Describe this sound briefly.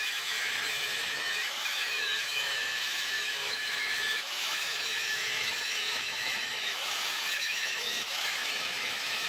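Angle grinder with a cutting disc slicing through the steel shell of a sealed fridge compressor.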